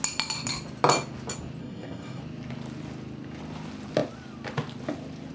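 A quick run of sharp clinks and knocks on a mixing bowl as an egg goes into burger mince. Then quieter hand-mixing of the mince in the bowl, with a few soft knocks over a steady low hum.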